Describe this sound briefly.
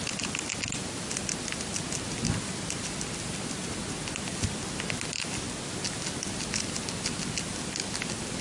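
A hamster nibbling a crisp cracker.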